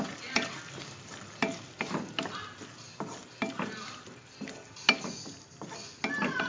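A spatula stirring and scraping abalone strips around a wok of bubbling chili sauce, with irregular knocks and scrapes against the pan over a steady sizzle.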